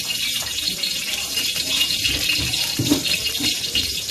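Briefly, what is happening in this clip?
Steady hiss from the gas stovetop, where canola oil is heating in a steel wok beside simmering pots.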